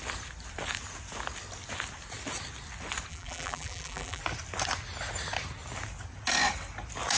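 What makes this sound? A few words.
footsteps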